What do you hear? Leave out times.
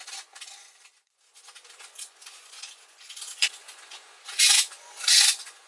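Wall panel being worked by hand: faint handling knocks and rustles.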